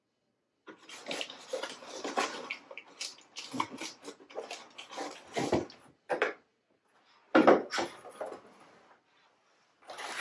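Cardboard packaging being rustled, scraped and shifted by hand as parts are taken out of the box, with one loud knock about three-quarters of the way through.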